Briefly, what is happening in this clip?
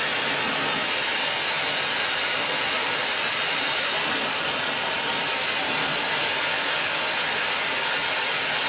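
A glassworking hand torch's flame hissing in a steady, unbroken rush as it heats the glass.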